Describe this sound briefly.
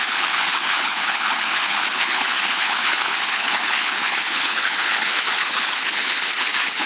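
Fountain jets spraying and falling into a shallow pool: a loud, steady rush of splashing water.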